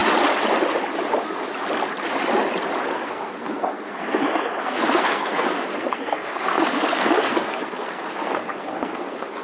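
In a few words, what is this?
water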